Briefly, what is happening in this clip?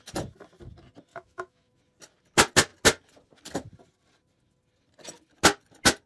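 Sharp wooden knocks in quick groups of two to four: 2x4 lumber being knocked and tapped into place against the frame and the concrete floor.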